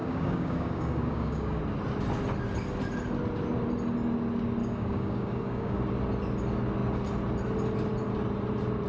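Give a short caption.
The Cummins ISB 5.9L diesel and Allison EP40 hybrid drivetrain of a 2006 Gillig hybrid bus running, heard from inside the cabin.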